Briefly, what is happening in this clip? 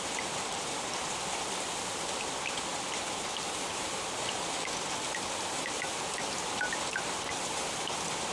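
Steady rain falling, a continuous hiss with scattered single drops ticking at irregular moments.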